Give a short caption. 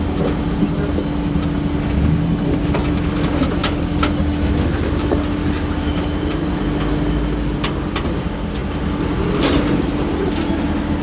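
Off-road 4x4's engine running steadily at low speed as it crawls down a rocky trail, with occasional clicks and knocks.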